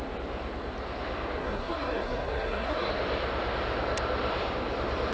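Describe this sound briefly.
Diesel freight locomotive approaching at the head of a heavy coal train.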